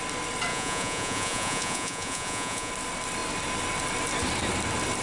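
Steady machine noise from an automated pipe welding station, with a thin constant high tone and a few faint ticks.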